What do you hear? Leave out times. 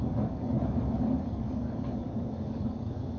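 Bombardier Incentro tram running on its rails, heard from inside the passenger saloon: a steady rumble.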